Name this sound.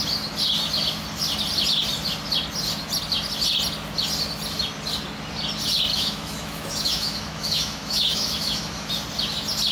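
bird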